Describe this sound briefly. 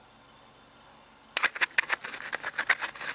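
Handling noise: a single knock.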